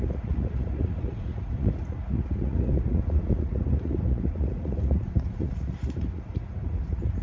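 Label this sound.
shotgun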